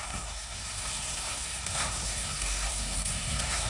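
Fried eggs and onion-tomato masala sizzling in a metal kadhai on a gas stove, while a flat metal spatula stirs and scrapes the pan. The stirring grows louder from about two seconds in.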